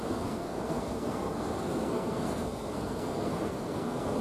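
Steady cabin rumble of a Scania K360iB coach cruising on a highway: engine and tyre noise running evenly.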